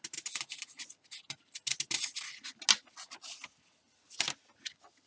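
Crackling paper rustles as a large fold-out paper instruction sheet is unfolded and handled, with a sharper crack near the end.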